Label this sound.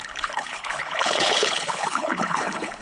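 fish splashing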